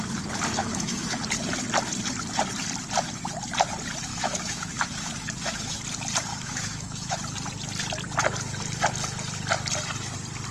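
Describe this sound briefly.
Shallow muddy water splashing and sloshing as a person wades, scoops with a woven basket and works her hands through the water for fish, with many small sharp splashes.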